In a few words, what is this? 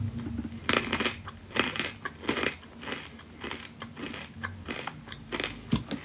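clicks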